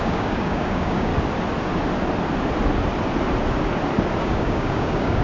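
Steady rushing of the Shumak, a fast mountain river.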